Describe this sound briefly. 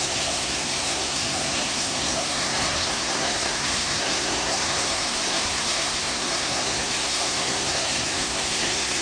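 Steady rush of running water, an even noise that neither rises nor breaks.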